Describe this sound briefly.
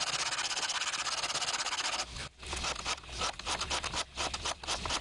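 Steel being worked by a tool in a steady, dense rasping noise.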